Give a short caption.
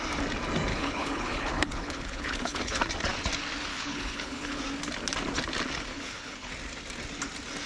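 Electric mountain bike ridden down a dirt trail: tyre and rattling noise with wind on the microphone and a steady hum throughout.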